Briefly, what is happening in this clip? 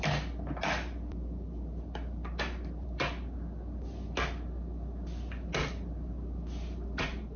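Irregular clicks and knocks of a spatula and serving spoon tapping against plastic meal-prep containers as cooked chicken pieces and rice are portioned into them.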